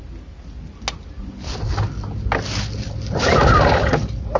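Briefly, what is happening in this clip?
Recoil pull-starter of a Kraton IGG-1000 inverter generator being yanked: a couple of short tugs.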